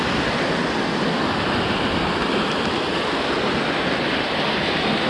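River water pouring over a low stone dam wall and rushing down the rocky spillway close by: a steady, loud, even rush of white water.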